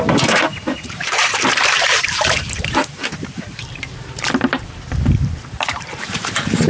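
Water sloshing, splashing and dripping as dressed quail are rinsed by hand in a metal pot of water and lifted out. A few light knocks come in between.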